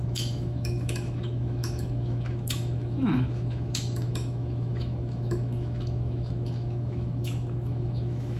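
A metal fork clicking and scraping against a glass bowl as shrimp ceviche is picked up, in scattered small clicks over a steady low hum. About two and a half seconds in there is a brief downward-sliding sound.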